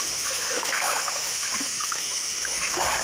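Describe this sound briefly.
Footsteps going through wet vegetation and into shallow river water, with water trickling and sloshing around the legs in irregular bursts.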